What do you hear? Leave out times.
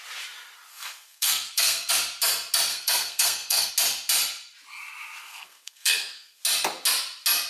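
Hammer striking a wrench fitted on a brake caliper mounting bolt to shock the stuck bolt loose. Faint clinks come first.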